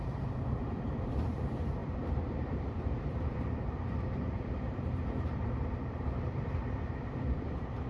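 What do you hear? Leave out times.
Seibu 2000 series electric commuter train running along the line, a steady rumble of wheels on rails and running gear heard from inside the front of the car, with a faint steady whine above it.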